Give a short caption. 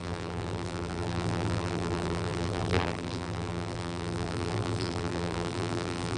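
A steady low mechanical hum runs throughout.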